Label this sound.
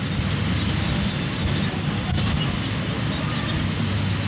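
ambience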